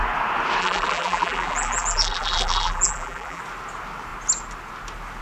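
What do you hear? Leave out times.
Small songbirds at a backyard feeder calling: repeated short, high chirps, some runs ending in a few lower, harsher notes.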